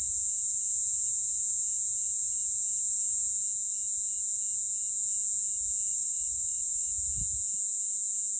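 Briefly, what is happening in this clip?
Cicada chorus: a steady, high-pitched buzz that holds without a break.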